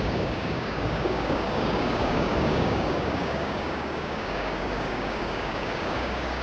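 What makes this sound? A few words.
ocean waves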